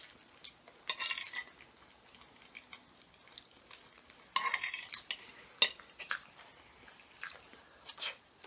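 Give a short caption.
Close-miked eating: metal forks clicking and scraping on plates, with chewing of spaghetti in between.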